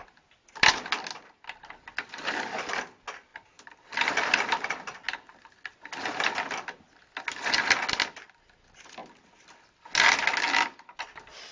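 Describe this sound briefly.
Homemade boat steering gear creaking as the wheel is swung back and forth.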